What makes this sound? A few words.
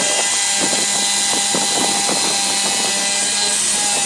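jigsaw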